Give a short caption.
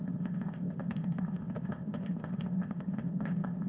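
Underwater ambience: a steady low hum overlaid with dense, irregular crackling clicks.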